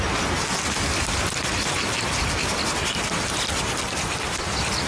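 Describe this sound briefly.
Outdoor ambience: dry rustling with many scattered light crackles and ticks over a steady hiss.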